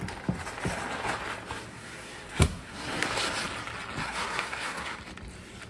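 Tallow-soaked butcher paper rustling and crinkling as it is peeled off a rested brisket, with one sharp knock about two and a half seconds in.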